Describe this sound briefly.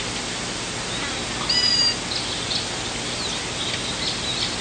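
Wild birds calling in the bush: a scatter of short high chirps and whistles.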